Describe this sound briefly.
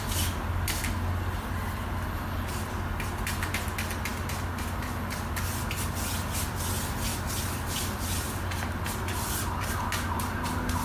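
Steady low background hum, with faint irregular scratches and ticks of a flat paintbrush dragged across canvas paper in horizontal strokes.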